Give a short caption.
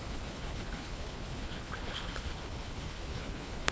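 Wind rumbling on the microphone over water noise.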